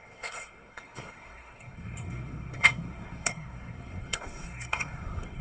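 Kitchen utensils and dishes clinking in scattered sharp clicks, the loudest about two and a half seconds in, over a low hum that starts about one and a half seconds in.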